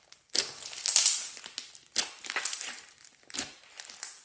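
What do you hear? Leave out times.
Hands squeezing, stretching and pressing slime mixed with small foam beads, in bursts of crackly squishing noise with short quiet gaps between.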